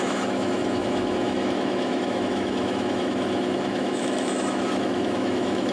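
Bandsaw running with a steady hum, its motor and blade turning. A brief faint high whine comes about three and a half seconds in, and the hum weakens just before the end.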